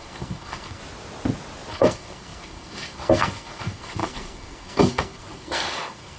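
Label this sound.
wooden rafters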